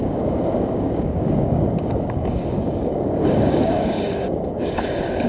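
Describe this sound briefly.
Wind rushing over an action camera's microphone in the airflow of a tandem paraglider in flight: a steady low rumbling noise.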